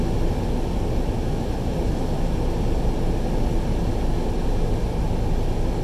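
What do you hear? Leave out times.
Steady low rumble of a vehicle driving at highway speed, heard from inside the cab: engine and tyre noise that holds even throughout.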